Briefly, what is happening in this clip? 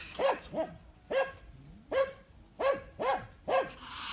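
A trapped wild European polecat giving short, sharp yapping calls over and over, singly and in quick runs of two or three, with short pauses between the runs.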